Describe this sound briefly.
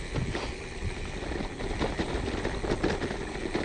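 A gravel bike riding a forest track: steady tyre noise on the dirt and gravel, with frequent small rattles and knocks from the bike over bumps and wind rumble on the microphone.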